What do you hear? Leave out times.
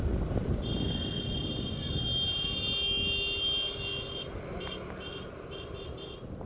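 Motorcycle riding through street traffic, with steady engine, road and wind rumble.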